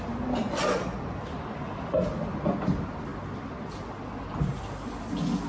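Kitchen prep handling sounds: scattered knocks and clicks of things being picked up and set down on the counter, the loudest a single sharp knock about two seconds in, over a steady background hum.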